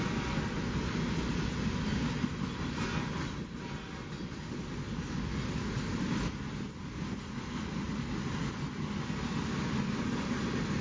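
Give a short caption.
Freight train rolling past close by: a steady rumble and clatter of wheels on rail.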